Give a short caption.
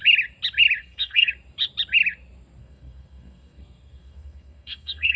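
Sooty-headed bulbul (kutilang) calling. A few short, separate calls.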